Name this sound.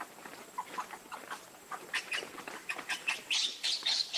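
baby monkey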